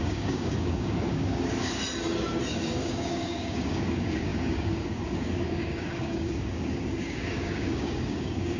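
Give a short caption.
Double-stack intermodal freight cars rolling past at speed: a loud, steady rumble of steel wheels on rail with a steady tone riding over it and a few sharp clicks.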